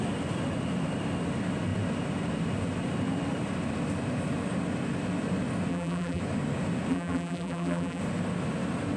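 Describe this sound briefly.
R160 subway car running, heard from inside the car by the side doors: a steady rumble of wheels and running gear.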